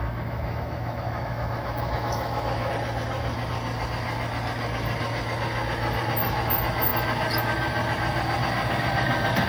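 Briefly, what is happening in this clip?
Model train running past.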